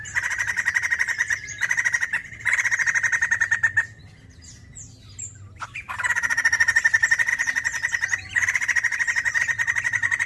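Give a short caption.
White-crested laughingthrush calling in long bouts of rapid, chattering notes.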